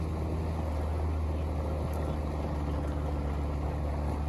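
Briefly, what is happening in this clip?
Off-road pickup truck's engine running steadily as it drives up a gravel forestry road.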